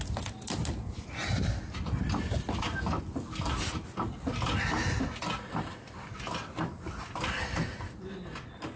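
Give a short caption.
Rubber tyre and a steel tyre lever being worked against an alloy wheel rim to break the bead by hand: rubbing and scraping, broken by irregular sharp knocks and clicks.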